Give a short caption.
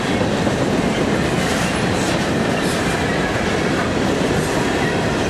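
Freight train's hopper cars rolling past close by: a loud, steady noise of steel wheels running on the rails.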